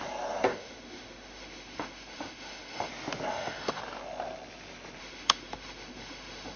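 Cotton quilt block rustling as it is lifted and turned, with light knocks of a steam iron handled on a pressing board and one sharp click a little past halfway.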